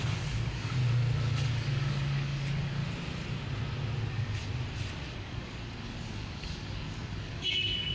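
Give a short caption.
City street traffic.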